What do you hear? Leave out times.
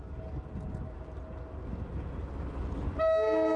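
Nathan K5LA five-chime air horn on a GE C40-8 freight locomotive sounding the grade-crossing signal: long, long, short, long. After the last blast the locomotives' diesel engines and wheels on the rails grow louder as they pass close by.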